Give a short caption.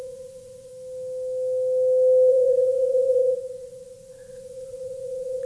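A struck 500 Hz tuning fork rings with a steady pure tone over a PVC tube closed at one end by water.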